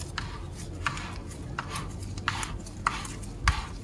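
Plastic coolant expansion tank cap on a BMW N52 engine being twisted open by a gloved hand, making a run of short scraping, clicking rasps about every half second as it turns. A heavier thump comes near the end.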